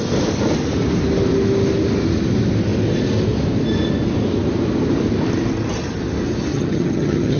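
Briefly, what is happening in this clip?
Freight cars of a Norfolk Southern train (gondolas, open hoppers and an autorack) rolling past close by, with a steady rumble of wheels on rail.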